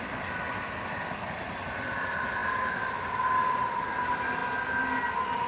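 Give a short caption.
Mumbai suburban electric local train running past on the adjacent track.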